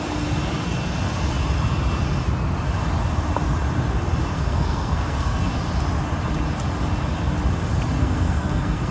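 Steady low outdoor rumble, with a faint hum coming and going through it.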